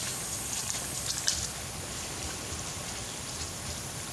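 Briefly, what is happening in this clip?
Steady outdoor background hiss with scattered faint, short ticks and crackles.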